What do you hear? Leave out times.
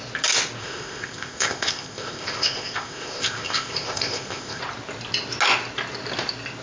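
Close-up eating sounds.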